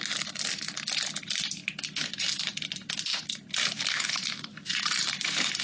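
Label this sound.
foil wrapper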